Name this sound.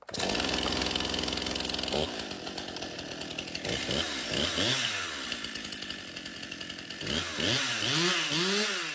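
chainsaw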